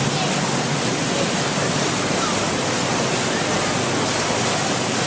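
Steady noise of a canal tour boat under way: water rushing along the hull over a low, even engine drone, with wind on the microphone.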